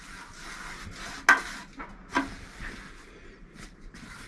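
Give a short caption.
Steel trowel scraping and scooping lightweight masonry mortar in a plastic bucket and spreading it on masonry, as a run of short gritty scrapes and light clicks.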